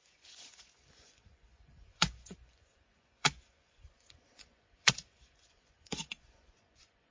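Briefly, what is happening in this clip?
A hatchet chopping a point onto a thin wooden stake.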